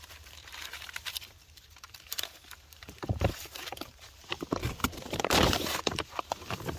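A newly lit fire of dry pine cones and kindling crackling, with scattered small snaps and a louder crackle or knock about five and a half seconds in.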